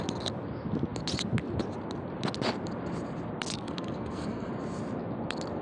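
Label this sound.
background noise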